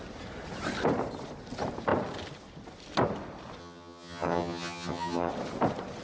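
Irregular dull thumps and slaps of two bare-skinned fighters grappling on a ring canvas, about seven in all, over a steady arena hum.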